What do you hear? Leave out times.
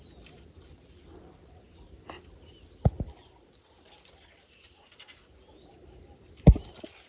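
Kittens scrambling on a weathered wooden trellis.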